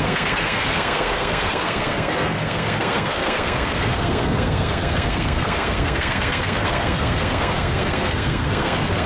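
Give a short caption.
Dense automatic gunfire, many guns firing at once in a continuous fusillade.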